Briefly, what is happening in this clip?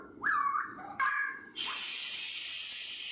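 White-rumped shama (murai batu) singing: a string of loud whistled notes that swoop up and drop back, mixed with sharp clicks and a short burst of rattling chatter.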